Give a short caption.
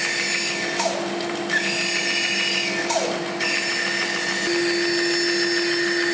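Band saw running steadily as its fine-toothed blade cuts a curve through melamine-faced MDF, the board turned slowly on a circle jig.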